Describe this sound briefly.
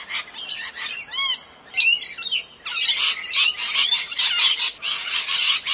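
Parrots squawking and chattering, many shrill calls overlapping densely, with a few short lulls.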